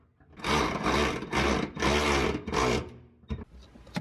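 A bolt being run through the van's floor into a nut held by a wrench, giving a run of rasping metal strokes about two a second. The strokes stop about three seconds in, followed by a few small clicks.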